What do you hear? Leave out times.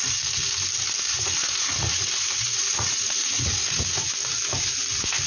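Chopped onion and curry leaves sizzling steadily in hot sesame oil in a frying pan while being stirred, with occasional clicks of the wooden spatula against the pan.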